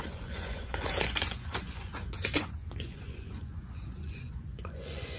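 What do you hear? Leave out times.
Crisp green-leaf lettuce leaves torn and rustled by hand.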